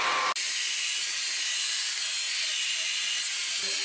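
Handheld hair dryer blowing steadily. About half a second in, the sound abruptly turns thinner and hissier and then holds steady.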